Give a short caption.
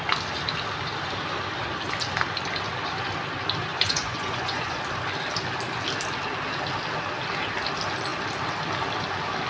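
Leftover-rice cutlets deep-frying in hot oil.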